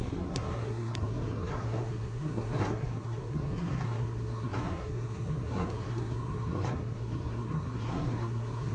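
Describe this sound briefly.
A boat's outboard motor runs steadily at cruising speed through rough water, with repeated knocks as the aluminium hull meets the waves.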